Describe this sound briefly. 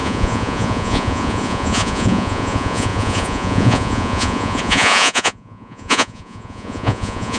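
Steady workshop hum with scattered wooden knocks, clicks and short scraping rustles as plywood drawers and drawer faces are handled.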